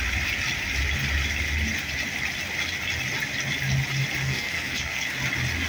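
Street ambience: a low, uneven rumble of traffic under a steady high-pitched hiss.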